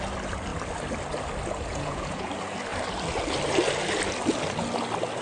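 River current rushing and splashing close to the microphone, with louder splashes about three and a half and four and a half seconds in.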